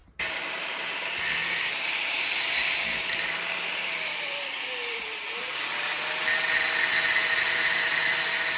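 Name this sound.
angle grinder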